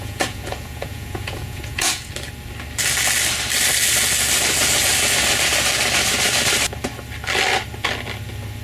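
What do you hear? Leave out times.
Silica gel beads poured into 3D-printed plastic desiccant boxes.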